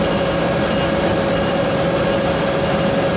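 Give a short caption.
A steady mechanical hum: a constant mid-pitched tone over a low drone and a noisy hiss, unchanging.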